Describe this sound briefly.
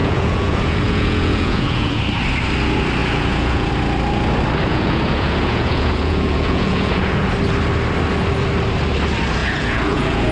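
Honda GX270 single-cylinder four-stroke engine of a racing kart at full race pace, heard on board: its pitch climbs under acceleration and drops off when easing for corners, over and over through the lap.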